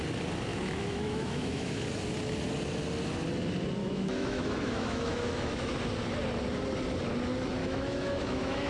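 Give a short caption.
Motorcycle engines running and revving, their pitch climbing and falling continually.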